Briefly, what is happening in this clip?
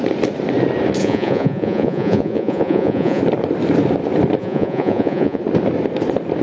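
Many fireworks and firecrackers going off at once across a town: a continuous rumble of overlapping distant bangs with sharp cracks throughout.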